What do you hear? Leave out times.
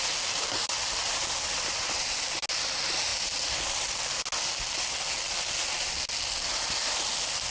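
Rice, chicken and vegetables sizzling in a hot wok while being stirred with a spatula, a steady frying hiss.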